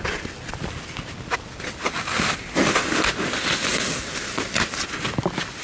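Unsoaked floral foam crushed and crumbled in the hand: soft crunching and crackling, with sharp snaps a little past three seconds and near five seconds.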